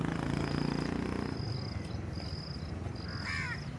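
Insects chirping in steady repeated trains, with a motor vehicle's engine running low in the first second and a half. A crow caws once about three and a half seconds in.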